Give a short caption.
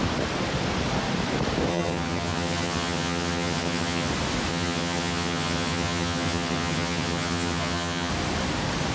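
Niagara's Horseshoe Falls pouring into the basin below, a steady loud rush of falling water and spray.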